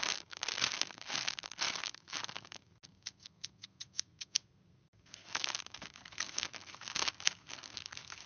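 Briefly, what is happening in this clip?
A plastic candy bag of hard candies being squeezed and rubbed by hand, crinkling and rustling loudly.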